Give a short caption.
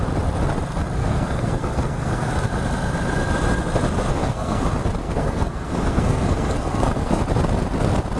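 Motorcycle running under way.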